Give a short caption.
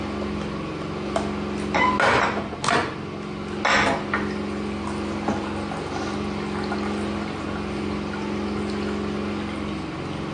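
Water poured from a glass jug into a glass bowl of gari.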